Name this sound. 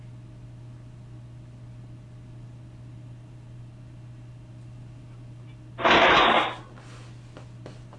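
noise burst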